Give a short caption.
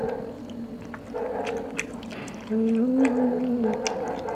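Close-up chewing of squid and enoki mushrooms, with wet smacking and clicking mouth sounds throughout. Several short low hums rise and fall between bites.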